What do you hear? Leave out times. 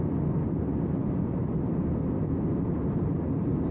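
Jet airliner in flight.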